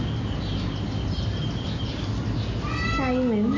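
Domestic cat giving one drawn-out meow about three seconds in, its pitch falling toward the end.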